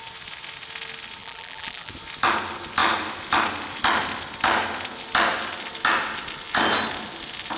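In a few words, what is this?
rain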